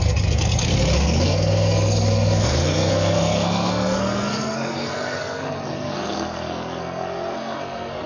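Fox-body Mustang's 351 Windsor V8 with a Trick Flow stage 3 cam and Flowmaster exhaust, held at steady revs on the line and then launching hard. The pitch climbs, drops at a gear change about two and a half seconds in, climbs again, and the sound fades as the car pulls away down the strip.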